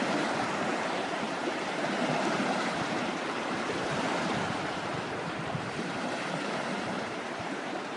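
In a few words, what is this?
sea waves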